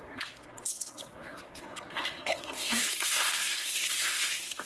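A bucket of ice-cold water dumped over a person's head. A couple of knocks in the first second, then about three seconds in a loud rush of water cascading and splashing down for about two seconds.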